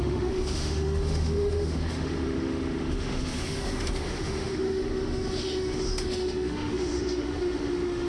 Sound effects > Vehicles
2003 New Flyer D40LF Transit Bus #1 (MiWay 0317)
I recorded the engine and transmission sounds when riding the Mississauga Transit/MiWay buses. This is a recording of a 2003 New Flyer D40LF transit bus, equipped with a Cummins ISL I6 diesel engine and Voith D864.3E 4-speed automatic transmission. This bus was retired from service in 2023.
bus, d40lf, d40lfr, driving, engine, miway, public, transit, transmission, voith